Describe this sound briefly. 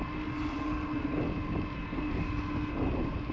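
Riding an e-bike on a wet road: wind rushing over the camera microphone and tyre noise, with a steady whine from the Trek Powerfly 4's mid-drive motor under pedal assist.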